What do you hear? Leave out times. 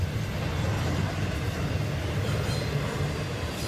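Double-stack intermodal well cars rolling past: a steady, loud low rumble and rattle of steel wheels on rail, with a few brief high wheel squeals.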